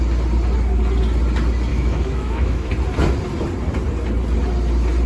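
Cabin sound of a former Tokyo Metro 6000-series electric train running slowly: a steady low rumble of the running gear with a faint steady motor hum, and a few sharp wheel knocks over rail joints.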